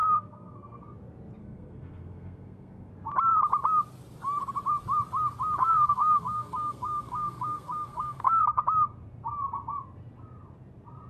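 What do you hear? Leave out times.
Zebra dove (perkutut) cooing.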